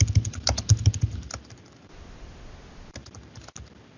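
Typing on a computer keyboard: a quick run of keystrokes, then a brief pause and sparser keystrokes.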